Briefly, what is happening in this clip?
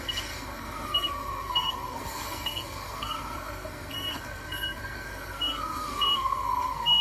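Inside a passenger elevator car.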